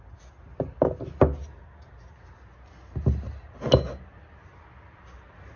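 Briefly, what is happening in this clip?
Five sharp knocks over a low steady hum.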